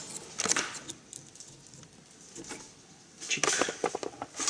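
Short metallic clicks and clinks as the tripod of a drive shaft's inner CV joint is worked off the splined shaft with hand tools. There are a couple of knocks near the start, then a quick run of clinks about three and a half seconds in.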